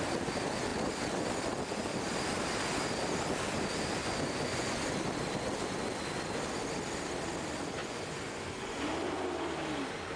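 Car driving at speed: a steady rush of tyre and wind noise, with a faint tone rising and falling briefly near the end.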